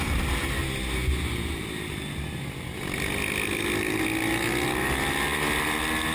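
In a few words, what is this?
motorcycle engine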